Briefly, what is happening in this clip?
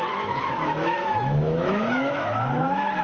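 Car spinning donuts: a steady tire squeal.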